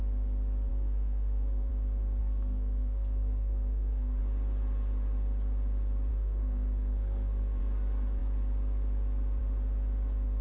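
Steady low electrical hum with several steady tones above it, unchanging throughout. A few faint mouse clicks are scattered through it.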